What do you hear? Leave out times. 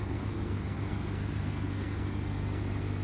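Tractor-powered grain thresher running at steady speed: a constant, unchanging engine drone with a strong low hum.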